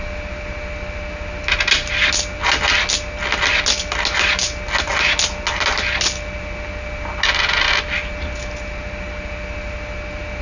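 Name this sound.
coins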